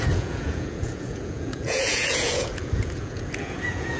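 A person's loud breath out through the nose, a short snort lasting under a second about two seconds in, over a quiet steady outdoor background.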